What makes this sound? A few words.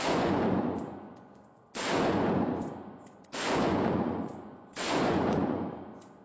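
AR pistol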